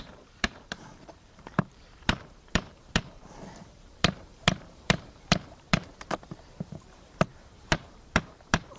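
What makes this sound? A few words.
wood knocking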